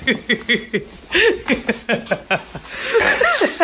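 Laughter: several quick runs of short ha-ha sounds with brief pauses between them.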